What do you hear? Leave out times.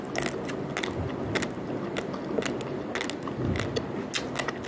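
Raw basmati rice being chewed, the dry grains cracking between the teeth in an irregular stream of sharp little crunches.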